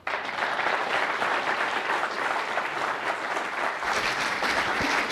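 Audience applauding, breaking out suddenly just after the start and holding steady.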